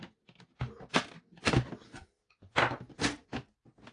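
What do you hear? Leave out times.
Plastic housing of a Siemens EQ.5 coffee machine being pried open with a screwdriver: irregular clicks, knocks and clatter of plastic clips and panels as the side cover comes off and is set down.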